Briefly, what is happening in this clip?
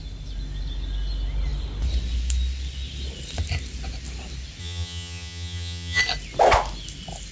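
Knife cutting through a baked chocolate cheesecake, with scattered light clicks of metal against the plate, over faint bird chirping and a low rumble.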